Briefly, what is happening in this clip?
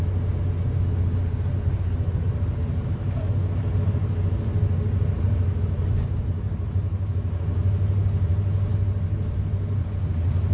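Caterpillar 3208 V8 turbodiesel of a 1987 Ford C8000 fire engine running as the truck drives along, heard from inside the cab: a steady low drone.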